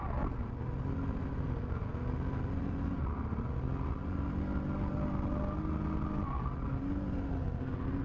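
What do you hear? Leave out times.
Ford Scorpio drift car's engine at high revs, heard from inside the cabin, its pitch rising and dropping over and over as the throttle is worked, with tyres squealing as the car slides.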